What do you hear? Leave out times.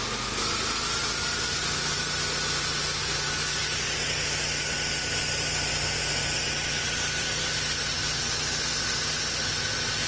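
Buffalo Turbine Cyclone gasoline debris blower throttled up by remote.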